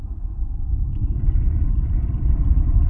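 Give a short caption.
Low, uneven rumble picked up by the onboard camera of a high-altitude balloon payload, with a faint steady high-pitched whine above it.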